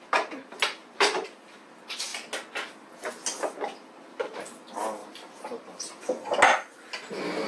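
Eating utensils clinking and scraping against plates and bowls as several people eat: a scatter of short, irregular clinks, with one louder clink near the end.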